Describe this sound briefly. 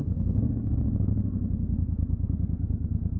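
Triumph Scrambler 1200 XC's 1200 cc parallel-twin engine, heard from the rider's seat.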